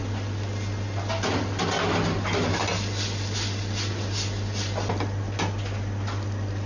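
A stainless steel sauté pan of pasta and clams being tossed and shaken on a gas range: scrapes and knocks of the pan against the burner grate, loudest about one and a half seconds in, over a steady low hum.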